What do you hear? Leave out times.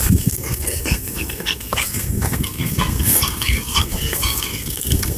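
Sounds of a leash walk with two pug puppies on a concrete sidewalk: scattered light clicks and taps from flip-flop steps, small paws and leash hardware, over a low, uneven rumble of the handheld phone moving.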